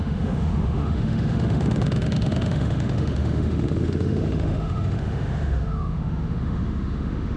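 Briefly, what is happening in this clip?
Motorcycle engine on the move, revving up with rising pitch as the bike pulls away.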